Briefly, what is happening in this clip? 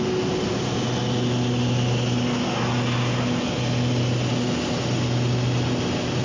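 Cabin drone of the Antonov An-38-100's twin turboprops, Honeywell TPE331 engines with their propellers, running steadily in the climb.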